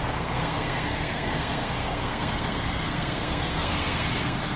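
Dodge Grand Caravan's engine idling steadily: an even low rumble that does not change.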